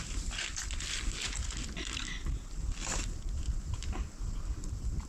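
Orange peel being torn off by hand: scattered short crackles and tearing sounds, the loudest about two and a half seconds in.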